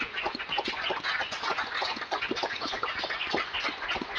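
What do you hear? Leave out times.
A roomful of people applauding, with a few cheers and voices among the clapping.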